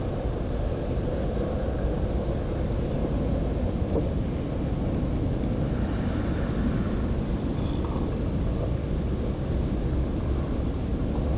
hohensaaten/oder: groyne - the city, the country & me: drift ice
oder river freezing over, pieces of ice mutually crushing each other
the city, the country & me: january 4, 2016
Bad Freienwalde (Oder), Germany, 4 January 2016